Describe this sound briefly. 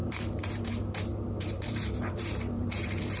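Fingertips crumbling and picking at dry cannabis herb: a faint, irregular run of short crackly rustles over a steady low hum.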